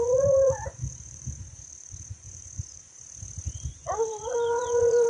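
Hunting hound howling in two long, steady bays, a short one at the start and a longer one about three and a half seconds in: a paca dog baying at the rocks where it is trying to corner a paca.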